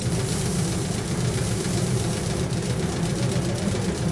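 Motorised paddy thresher running steadily with a low hum as bundles of paddy are held against its spinning drum. A fast, even rattle joins in about halfway through.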